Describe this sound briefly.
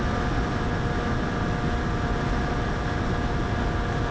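Electric motor and propeller of a 900mm Popwing flying wing whining steadily in flight, heard from on board, with rushing wind noise.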